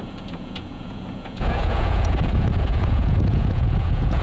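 Wind buffeting the microphone. It switches on abruptly about one and a half seconds in as a loud, heavy low rumble, after a quieter stretch with a few scattered ticks.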